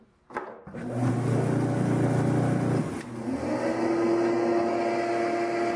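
A salvaged flat-top shop vacuum's blower motor, built into the sander cabinet, is switched on with a click and runs loudly. Its whine rises about three seconds in and then holds at one steady pitch; its exhaust goes through a styrofoam-lined muffler in the cabinet door.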